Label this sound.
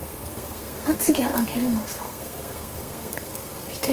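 voice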